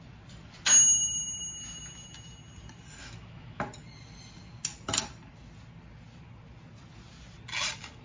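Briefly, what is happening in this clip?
Kitchen utensils, a jar and bread being handled and set down on a wooden cutting board and stainless steel counter.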